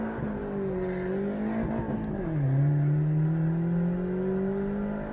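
Turbocharged Fiat Palio Fire 1.0 four-cylinder engine with a budget 'kit padaria' turbo, pulling under acceleration, heard from inside the cabin. The revs drop at a gear change about two and a half seconds in, then climb steadily again.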